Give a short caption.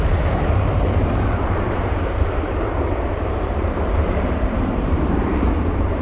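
Airbus A330-300's twin General Electric CF6 turbofan engines running steadily as the airliner taxis past and away onto the runway.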